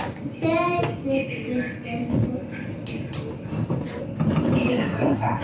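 Indistinct talking in the background, with a few sharp clicks about halfway through as a gas stove burner is lit.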